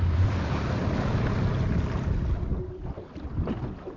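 Small aluminium boat under way: the outboard's low drone fades early on while wind and water rush past the hull, with wind on the microphone. About three seconds in the rush dies down as the boat slows, leaving water slapping and splashing against the hull.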